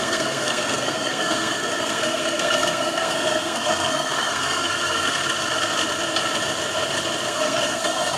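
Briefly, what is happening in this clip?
A passing freighter's engine and propeller heard underwater: a steady, unbroken hum of several held tones over a hiss.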